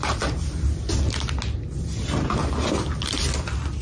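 Light rustling and crinkling of press-on nail packaging being handled, with several short clicks and taps scattered through.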